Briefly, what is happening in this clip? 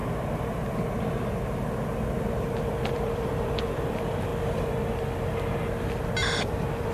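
Steady low rumble of a parked freight train's diesel engines idling.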